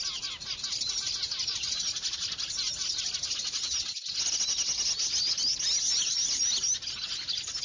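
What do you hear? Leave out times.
Bird-lure recording of small birds calling in a dense, noisy chatter, combined with Eurasian tree sparrows squabbling.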